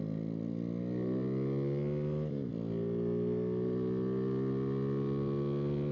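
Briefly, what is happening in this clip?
Honda Revo 110's single-cylinder four-stroke engine pulling the bike under throttle.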